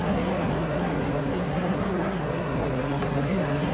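Cub Cadet zero-turn mower's engine running steadily as the mower is driven along.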